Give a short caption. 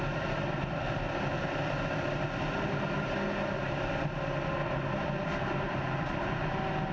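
Race car at steady high speed: a continuous engine drone whose pitch holds nearly constant, over tyre and road noise.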